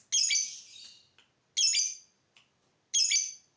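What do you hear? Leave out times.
Lovebird calling.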